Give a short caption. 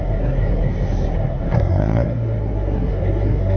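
Zetor 10145 tractor's diesel engine running steadily under way while towing a loaded slurry tanker, heard from the cab.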